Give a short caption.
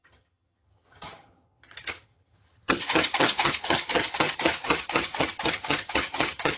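Home-built compressed-air (HPA, 100 psi) Nerf blaster firing full auto.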